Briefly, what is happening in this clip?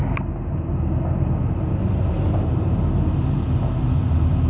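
Diesel freight locomotive approaching at low speed, its engine a steady low rumble.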